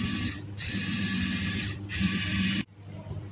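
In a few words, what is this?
robot motor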